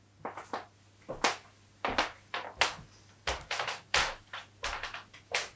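Footsteps of a man in shoes walking away across a wooden floor: a run of short, irregular taps and thuds, often in close heel-and-toe pairs.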